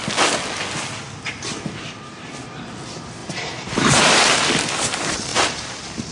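A person moving on a concrete floor: a few faint footsteps, then one louder rustling scuff of clothing lasting about half a second, about four seconds in.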